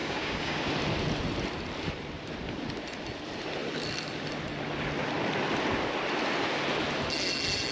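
Surf washing onto the beach in a steady rush, with wind on the microphone.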